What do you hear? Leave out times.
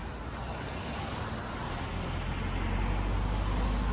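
Road traffic passing close by.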